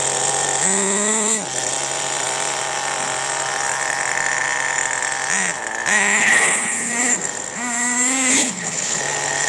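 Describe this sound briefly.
Small nitro engine of a radio-controlled truck revving up and down many times, falling back to a steady idle between each rev.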